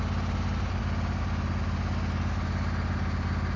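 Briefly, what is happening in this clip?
Craftsman lawn tractor engine idling steadily.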